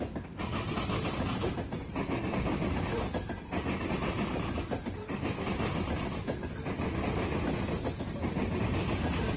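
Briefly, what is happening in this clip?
Norfolk Southern freight train's cars rolling past close by, wheels clattering on the rails.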